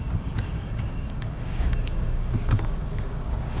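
Steady low background hum from the recording microphone, with a few faint, scattered clicks of a computer mouse as a clip is dragged along the editing timeline.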